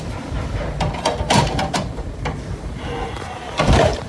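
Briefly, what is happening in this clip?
Plastic DVD case and disc being handled.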